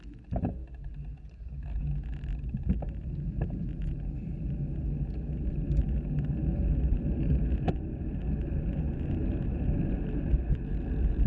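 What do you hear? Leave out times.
Wind and road noise on a handlebar-mounted camera as a road bike descends at high speed.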